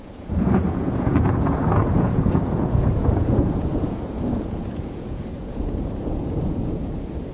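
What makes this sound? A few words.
thunder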